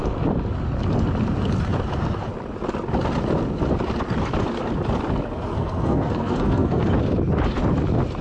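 A mountain bike riding a rough, rocky dirt trail: tyres crunching over dirt and stones and the bike rattling and knocking over the bumps, under steady wind noise on the microphone.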